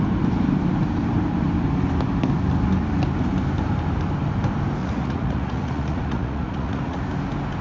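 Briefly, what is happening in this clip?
A steady low mechanical rumble from a running motor.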